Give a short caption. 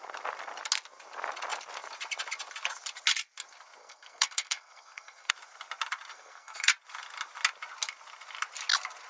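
Metal clicking and rattling of an adjustable wrench on the fuel line fittings of a fuel tank sending unit, in many short irregular clicks.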